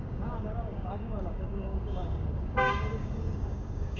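A car horn gives one short, loud toot about three-quarters of the way through, over people talking in a crowd and a steady low rumble of street traffic.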